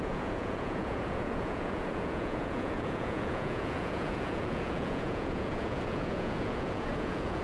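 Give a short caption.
Ocean surf breaking and washing steadily up a sandy beach, with wind rumbling on the microphone.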